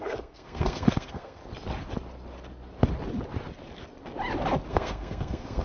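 Zipper on a Montec ski jacket being worked and pulled up, mixed with the rustle of the jacket's shell fabric as it is pulled on around the shoulders; irregular scratchy strokes.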